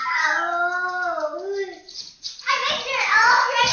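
A small dog's long howling whine, one call wavering up and down in pitch for about two seconds, followed after a brief pause by a voice.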